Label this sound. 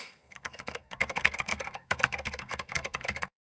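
kisses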